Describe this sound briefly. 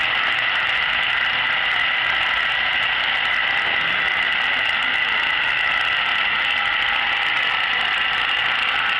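Motor-driven rotisserie spit drive running steadily, a constant mechanical hum with a high whine over it.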